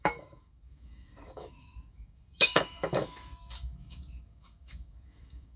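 Stainless steel dog bowl being handled on a wooden cigar box: a light knock, then two sharp metallic clinks about half a second apart near the middle, followed by a brief ringing tone.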